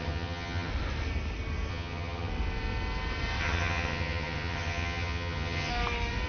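Twin small electric motors and propellers of a Silverlit X-Twin Turbo-Fury RC plane buzzing in flight, the pitch drifting up and down and growing louder about five and a half seconds in. A single sharp click near the end.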